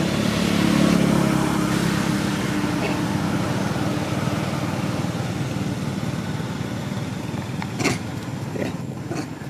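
A motor engine drones steadily, swelling about half a second in and then slowly fading, with a few sharp clicks near the end.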